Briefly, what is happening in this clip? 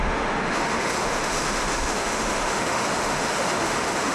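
Steady rush of river water, an even noise with no rhythm.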